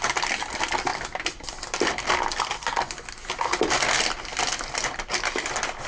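Sheet of brown paper crinkling and crackling as hands smooth it, pull it taut and press it down over the back of a picture frame, with a few sharper snaps of the paper.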